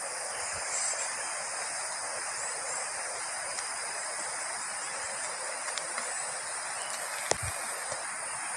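Steady rushing of flowing water from a river or stream, with faint high chirps above it. A sharp tick and a low thump come about seven and a half seconds in.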